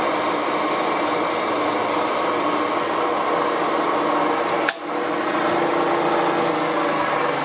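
Milling machine spindle running steadily with a number 25 twist drill cutting a tapping hole in 4140 steel. The sound starts abruptly, breaks off for a moment about four and a half seconds in, and stops near the end.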